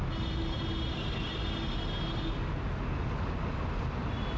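Busy street traffic: a steady rumble of vehicle engines and road noise. A high, steady tone sounds for about two seconds starting just after the start, and again briefly near the end.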